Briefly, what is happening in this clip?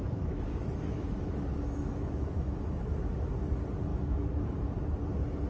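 Long metro-station escalator running, a steady low rumble with a faint hum, heard while riding it.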